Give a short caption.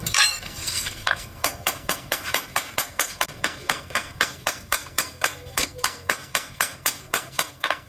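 Hand hammer striking red-hot steel on a small steel post anvil, forging a prong of a multi-hook fishing tool.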